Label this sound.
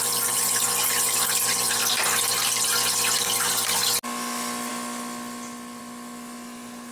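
aquarium pump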